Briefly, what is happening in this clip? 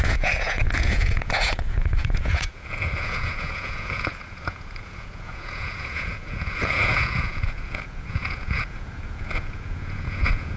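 Handling noise on a GoPro Hero3 in its sealed waterproof housing, worn on a chest harness.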